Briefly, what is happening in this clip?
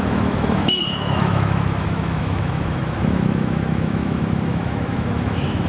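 Steady road traffic noise.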